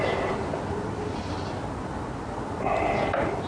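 Mostly quiet workshop room tone. About two and a half seconds in comes a brief murmured voice sound, then a single sharp click.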